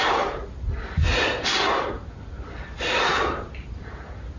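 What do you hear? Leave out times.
Short, noisy breaths in and out, about ten of them with quiet gaps between, from a person exerting through one-arm dumbbell rows.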